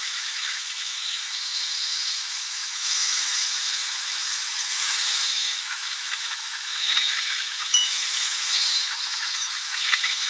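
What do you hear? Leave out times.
Train running, heard from the locomotive cab with the sound sped up tenfold, so the rumble of wheels on rails becomes a steady high hiss.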